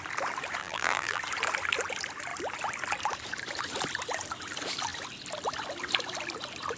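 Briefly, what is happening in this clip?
Water on a lined fish pond splashing and trickling, a continuous patter of many small irregular splashes.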